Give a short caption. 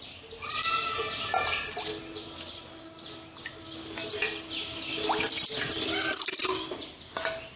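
Kitchen handling sounds: tomato juice poured from a bowl into a nonstick pan, with scattered clinks and knocks.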